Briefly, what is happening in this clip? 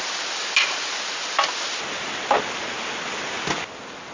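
Dry firewood sticks knocking together as they are handled.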